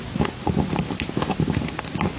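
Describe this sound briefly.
Dwarf hamster gnawing a shelled peanut close to the microphone: quick, irregular crunching clicks that come in clusters, over a low rustle.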